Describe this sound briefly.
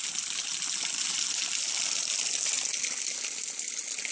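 Small waterfall spilling over a rock ledge: a steady rushing hiss of falling, splashing water.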